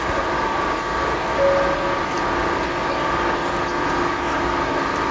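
Steady machinery hum with several held tones over a low rumble, with a brief higher tone about one and a half seconds in.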